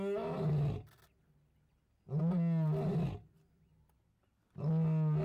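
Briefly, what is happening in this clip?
Male lion roaring.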